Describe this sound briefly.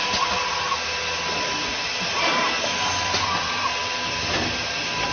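Morbidelli Powerflex S through-feed drilling machine running: a steady rush of dust-extraction air with a constant whine, broken by irregular clicks and knocks from the drilling heads and panel feed.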